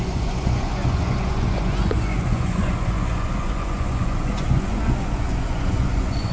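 A red fire engine's engine running with a steady low rumble as the truck drives past, with no siren.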